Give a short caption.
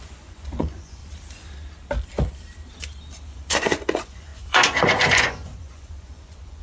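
Handling noises on a steel workbench.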